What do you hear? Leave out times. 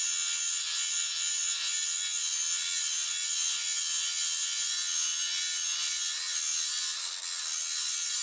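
MtiolHig 20V brushless cordless angle grinder grinding a steel blade under heavy pressure.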